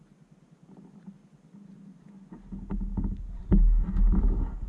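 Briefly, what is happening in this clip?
Dirt bike engine running at idle.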